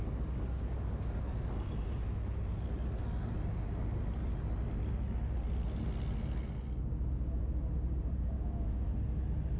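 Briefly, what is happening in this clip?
A ferry boat's engine running with a steady low drone, mixed with rushing water and wind on the microphone.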